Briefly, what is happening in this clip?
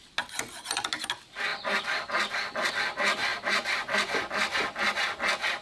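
Fast rhythmic scraping strokes, as of a hand tool worked against wood.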